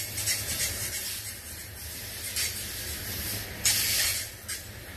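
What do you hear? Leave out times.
Freight train rolling past.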